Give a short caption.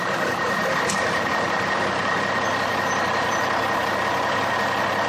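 Heavy truck engine sound running steadily.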